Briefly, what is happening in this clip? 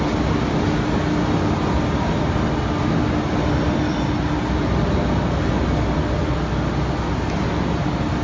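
TDB-1000L IBC-tank blow moulding machine running.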